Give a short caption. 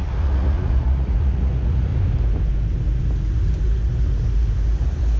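Car driving on a wet road: a steady low rumble of wind buffeting the microphone and road noise.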